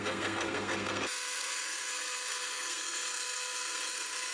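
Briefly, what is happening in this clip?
Light clicks and taps as a four-jaw lathe chuck is adjusted with its key to centre a stainless steel shaft.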